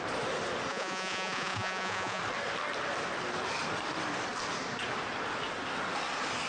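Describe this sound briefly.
Ice hockey play: skate blades scraping and carving across the ice in repeated swells, with a few sharp clicks of sticks and puck.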